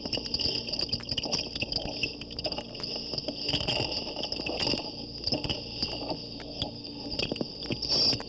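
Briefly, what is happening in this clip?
Underwater hydrophone recording of manatees in a tank: high-pitched squeaks almost like a mouse, with scraping and rubbing sounds between them as the animals push themselves sluggishly across the bottom of the tank.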